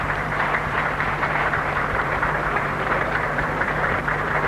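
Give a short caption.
Audience applauding.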